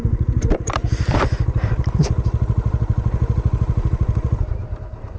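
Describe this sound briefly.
Motorcycle engine dropping from riding speed, with wind noise, to a low, evenly pulsing idle as the bike slows and stops.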